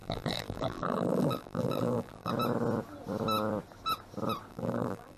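Small dog growling in play while tugging and shaking a toy: a string of short growls, each about half a second, with brief gaps between them. This is mock ferocity, not aggression.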